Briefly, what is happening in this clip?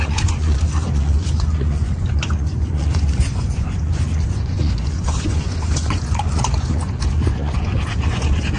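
American bully puppy panting, with scattered light clicks and crunches as it noses at dry kibble on concrete. A steady low rumble runs underneath.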